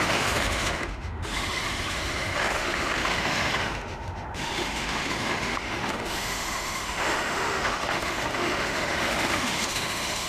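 Remote-control Ferrari Enzo toy car's small electric motor and gears whirring as it drives on wet asphalt. The whir cuts out briefly about a second in and again around four seconds in, as the throttle is let off.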